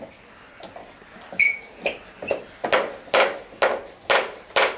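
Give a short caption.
One-handed quick-release bar clamps being worked on a boat plank: a few scattered knocks and a brief metallic ping.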